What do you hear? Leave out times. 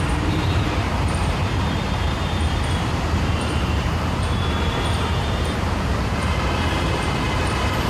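Steady low rumble of distant road traffic, with a few faint high bird chirps here and there.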